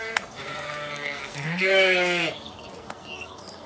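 Sheep bleating: two calls in the first second and a half, then a louder, wavering bleat about two seconds in.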